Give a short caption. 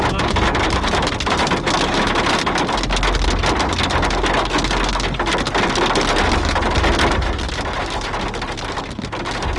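Hail and heavy rain pelting a vehicle's roof and windshield, heard from inside the cab as a dense, loud clatter of many small strikes.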